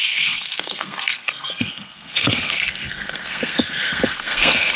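Fly casting from a small boat: the fly line swishing through the air and guides over a steady hiss, with light knocks of gear against the boat and one sharper knock about two and a half seconds in.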